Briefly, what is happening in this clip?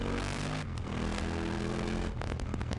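KTM 950 Adventure's LC8 V-twin engine running through an Akrapovic exhaust with its dB killer fitted. It accelerates again and again, the pitch climbing in each gear and dropping back at every shift.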